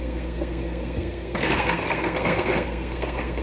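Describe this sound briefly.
Croutons rattling and their plastic bag crinkling as they are shaken out of the bag onto a salad, in two quick bursts of clicks.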